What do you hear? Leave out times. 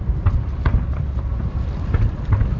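Aerial fireworks bursting in quick, irregular succession: many sharp bangs, some close together, over a steady low rumble.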